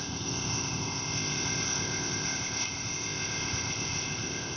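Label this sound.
ultrasonic cleaner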